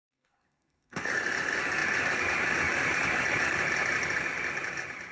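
Braun hand blender motor running in its chopper bowl, mincing meat: a steady whirring that starts about half a second in and winds down just before the end.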